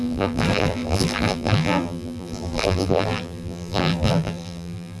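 Scattered clicks, knocks and light crackles of handling noise as a camera is picked up, moved and set down on a work table.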